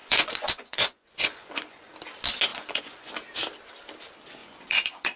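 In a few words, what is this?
hand saw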